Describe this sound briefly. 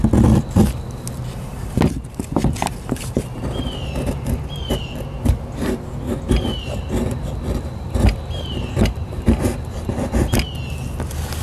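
A Real Steel knife blade scraping along a fatwood stick, resin-rich pine, shaving off curls in quick, irregular strokes, with a few sharper knocks of the wood and blade.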